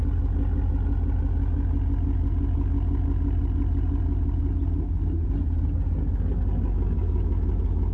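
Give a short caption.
2013 Chevrolet Silverado's V8 with a Stage 2 BTR camshaft and cat-deleted exhaust, idling steadily through the exhaust with the cam's little chop.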